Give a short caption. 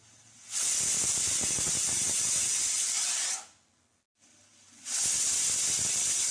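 Aluminium pressure cooker's weighted whistle valve venting steam as it cooks the dal under pressure.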